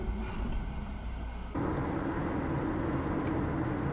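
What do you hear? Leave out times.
Car interior road and engine noise recorded by a dashcam while driving.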